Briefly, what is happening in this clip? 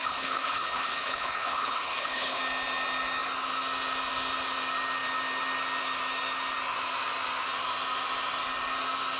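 Handheld hair dryer running steadily and blowing hot air, with a steady motor hum under the constant rush of air.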